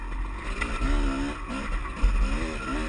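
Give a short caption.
Dirt bike engine revving up and down over and over as the throttle is worked on a rough trail, with heavy low wind rumble on the helmet-camera microphone. A few sharp knocks.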